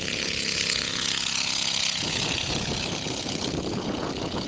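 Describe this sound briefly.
Home-built Fokker Eindecker replica's engine opening up to full power for the take-off run.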